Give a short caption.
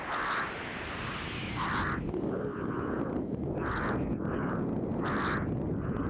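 Rushing airflow rumble from a freefalling jumper's body-mounted camera.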